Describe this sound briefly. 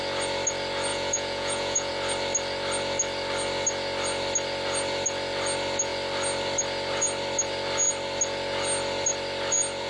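Home-built single-cylinder, double-acting model steam engine running slowly on compressed air.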